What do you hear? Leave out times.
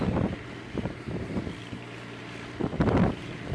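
Farm tractor engine running under load as it pulls a heavily laden trailer up a slope. It runs steadily.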